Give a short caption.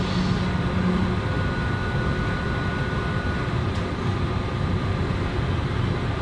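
Swiss S-Bahn commuter train running at speed, heard from inside the carriage.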